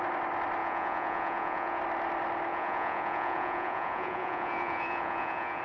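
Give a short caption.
Crawler dragline excavator working, its bucket hauled through broken rock: a loud, steady machinery drone.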